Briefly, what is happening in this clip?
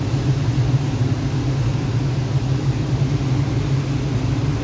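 Cabin of an MTR East Rail Line R-Train electric multiple unit: a steady low hum while it stands at the platform.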